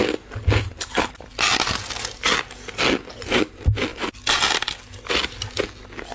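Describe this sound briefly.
Close-up crunching of hard ice being bitten and chewed: bites into slabs of frozen coloured ice, with dense, irregular crackling and cracking as the ice breaks between the teeth.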